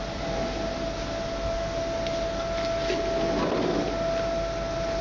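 Pilot paddle dryer machinery running: a steady mechanical hum with a constant whine. A few light clicks and a brief rattle come about three and a half seconds in.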